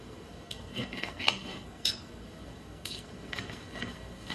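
Knife and fork cutting a thin-cut ribeye steak on a plate: scattered light clicks and scrapes as the blade and tines touch the plate, the sharpest about one and a half seconds in.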